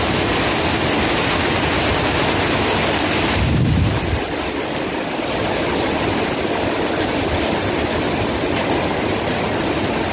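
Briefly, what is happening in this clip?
Heavy rain pouring steadily.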